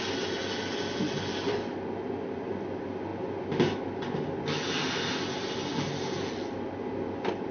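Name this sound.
cordless screwdriver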